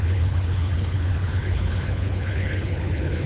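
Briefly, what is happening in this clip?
A train passing.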